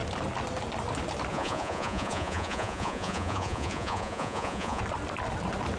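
Hooves of several horses walking across a paved bridge deck: a dense, irregular clatter of clip-clops from many hoofbeats overlapping.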